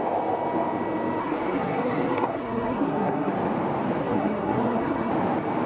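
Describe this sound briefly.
Queensland Rail Electric Tilt Train heard from inside the driver's cab, running at speed: a steady rumble of wheels on the rails with a faint steady hum from the train's equipment.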